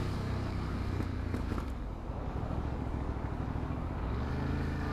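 Ducati Monster's L-twin engine running at low speed in city traffic, mixed with road and wind noise. A steadier, even engine note settles in about four seconds in.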